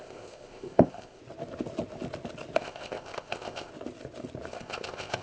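A spatula stirring a foamy mixture of glue and foaming hand soap in a glass bowl, giving faint quick clicks and wet crackling that get busier toward the end, with one sharper click about half a second in.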